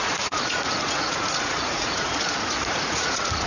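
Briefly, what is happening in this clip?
Wood fire crackling under a simmering pan.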